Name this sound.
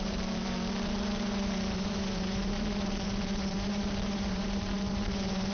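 drone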